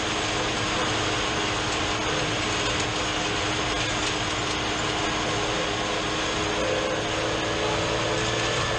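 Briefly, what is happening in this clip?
New Holland TN70 tractor's diesel engine running steadily under load, driving a SaMASZ drum mower that is spinning and cutting standing hay; a steady drone with a constant hum.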